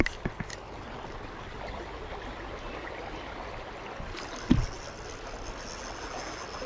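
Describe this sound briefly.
Shallow creek water rippling over rocks.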